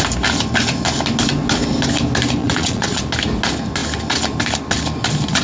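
A deck of oracle cards being shuffled in the hands: a quick, uneven run of card flicks and slaps, several a second.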